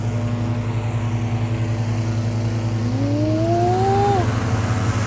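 Petrol-engined inflator fan running with a steady low hum, blowing cold air into a hot-air balloon envelope at the start of inflation. A short rising tone slides up about three seconds in.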